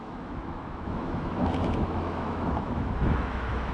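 City street traffic: a motor vehicle passing, with a low rumble that grows louder about one and a half seconds in.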